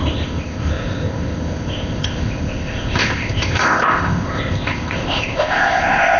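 A few sharp clinks and knocks of tableware about three and a half seconds in, over a low background, with a short vocal sound from the man near the end.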